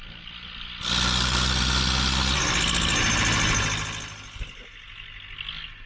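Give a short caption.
Allis-Chalmers 715B backhoe's engine running as the machine is driven.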